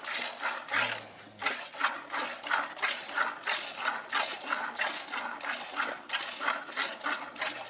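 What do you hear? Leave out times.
Hand-milking a cow into a steel pail.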